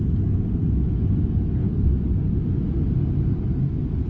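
Steady low rumble inside an airliner cabin parked after landing.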